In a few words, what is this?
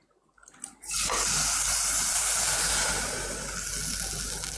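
liquid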